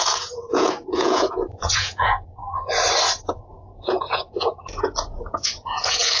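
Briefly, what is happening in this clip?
Slurping and chewing of spicy instant noodles in a run of short, irregular wet bursts.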